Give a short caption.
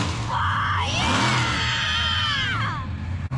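Raminator monster truck's engine running loud and revving as the truck jumps and drives over the crushed cars, with people's voices and shouts rising above it at times.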